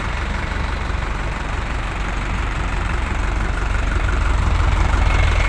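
Diesel engine of a HICOM Perkasa MTB 150 DX light truck idling with a steady clatter, growing louder about four seconds in.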